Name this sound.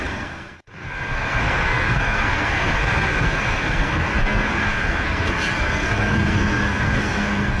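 motorcycle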